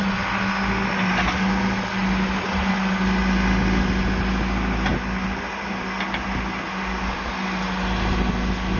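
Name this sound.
backhoe loader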